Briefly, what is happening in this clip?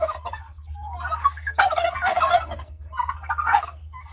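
Domestic turkeys gobbling, call after call.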